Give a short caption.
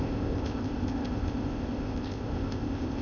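Soft squishing of raw seasoned ground-meat mixture being rolled into meatballs between plastic-gloved hands, over a steady background hum.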